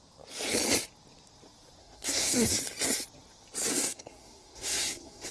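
A person slurping noodles: about five airy sucking bursts, each up to a second long, with short pauses between them.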